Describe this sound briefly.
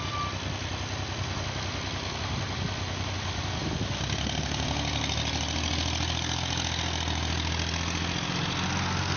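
Farm tractor's diesel engine running under load as it drags a rear-mounted steel levelling blade through loose soil, its note rising and falling.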